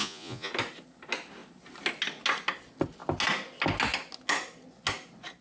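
Irregular sharp clicks and clacks, a few a second and busiest about three and a half to four and a half seconds in, of hand tools against metal and plastic as hands work at the radiator mounting bolts of a Can-Am Renegade ATV.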